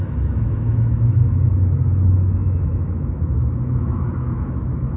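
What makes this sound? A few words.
rumble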